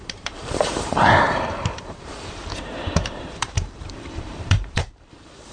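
Rustling and light handling clicks as a mains plug is pushed into a power-strip socket, ending in two sharp clicks close together about four and a half seconds in.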